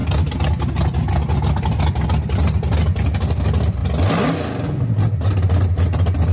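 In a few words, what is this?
truck engine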